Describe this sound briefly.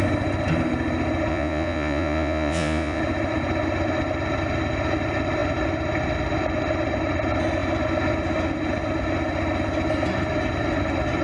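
Harley-Davidson Heritage Softail's V-twin engine running steadily as the bike rolls slowly at low speed.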